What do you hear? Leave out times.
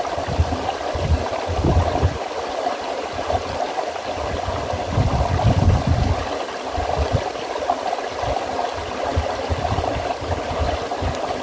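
Small rocky stream flowing steadily over stones, with irregular low rumbles now and then.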